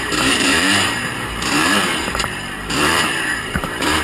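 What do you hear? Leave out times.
1982 Husqvarna WR 430's two-stroke single-cylinder engine being ridden off-road, revving up and down with the throttle.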